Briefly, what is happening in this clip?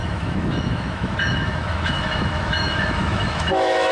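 BNSF locomotive air horn sounding a chord in two long blasts.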